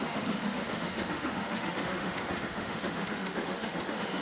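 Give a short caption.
G-scale model freight cars rolling along the track: a steady rolling rumble of wheels on rail, with irregular small clicks as the wheels pass rail joints.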